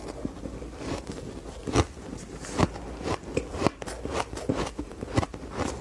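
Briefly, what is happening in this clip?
Crushed ice being chewed close to the microphone.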